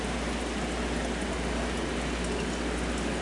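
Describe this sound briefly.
Steady splashing and bubbling of an aquarium's water circulation, like rain falling on water, with a low steady hum beneath it.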